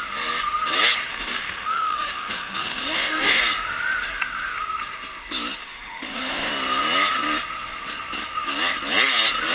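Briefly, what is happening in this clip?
Dirt bike engine revving up and down again and again as the rider works the throttle and shifts along a rough trail, heard from the rider's helmet.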